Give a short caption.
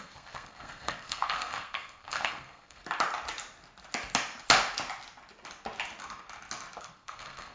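Cardboard and plastic toy packaging being handled and pulled apart by hand: irregular rustles and crinkles with sharp clicks and snaps.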